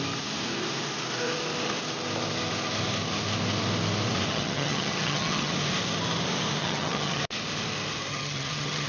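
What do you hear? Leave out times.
Minced meat sizzling steadily in hot oil in an aluminium pressure cooker, with a low steady hum underneath.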